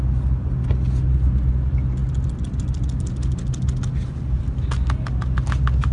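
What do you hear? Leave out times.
Spray-paint can being shaken.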